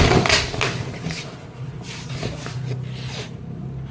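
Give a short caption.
Knocks and clatter of a plastic chair and shuffling as a person gets up out of it and moves about beside it.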